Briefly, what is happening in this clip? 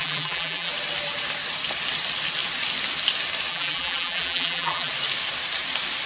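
Breadcrumb-coated fish fingers shallow-frying in hot oil in a nonstick pan: a steady sizzle with fine crackling as more pieces are laid into the oil.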